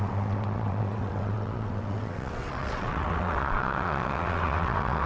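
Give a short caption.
Steady road traffic from a nearby highway.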